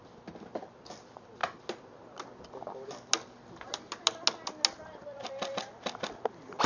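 Airsoft guns firing: irregular sharp clicks and pops, then a quick run of about half a dozen shots near the end.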